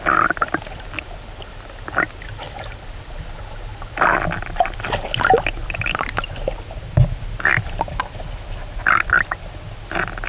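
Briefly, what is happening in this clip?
Muffled underwater sound through a submerged camera's waterproof housing: a steady low rumble with irregular gurgling and sloshing of water.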